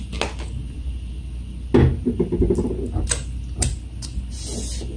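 A few light clicks and knocks of a fork and a hot-sauce bottle being handled over a platter of noodles, with a short hiss near the end.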